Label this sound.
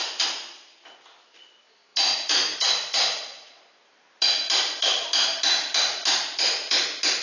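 hammer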